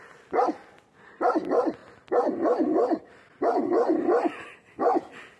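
Large white dog barking at passers-by, in runs of several quick barks broken by short gaps, with single barks near the start and end.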